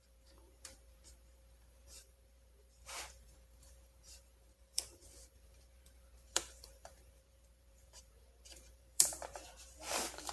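A plastic pry pick working along the seam of a laptop's plastic bottom case, giving scattered sharp plastic clicks a second or two apart as the case clips are worked loose. The loudest click comes near the end and is followed by a second or so of scraping.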